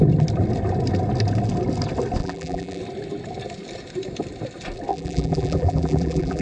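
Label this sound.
scuba bubbles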